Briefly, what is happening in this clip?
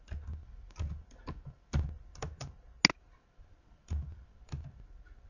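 Typing on a computer keyboard: irregular keystrokes.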